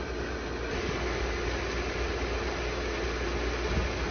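Pool pump motor running steadily with water moving through the plumbing: a constant hum with a low rumble, the system primed and running at about 30 psi on the filter gauge.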